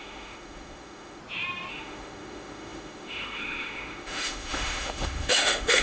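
A sheep bleating three times, each call short and wavering. From about five seconds in, sharp metal clinks and scrapes come as a small metal cook pot and its lid are handled.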